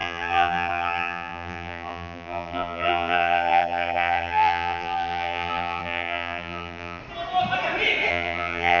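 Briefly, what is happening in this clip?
Football match heard from the stands: intermittent shouting voices and sharp thuds of the ball being kicked, echoing around a large stadium.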